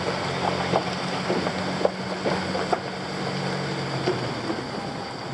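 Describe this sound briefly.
A 1999 Honda CR-V's four-cylinder engine running as the car drives slowly over a rough dirt track. It carries a load of bamboo poles on the roof rack, and there are frequent knocks and rattles throughout.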